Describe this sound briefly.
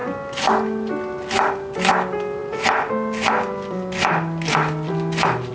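Ceramic knife chopping napa cabbage stalks on a wooden cutting board.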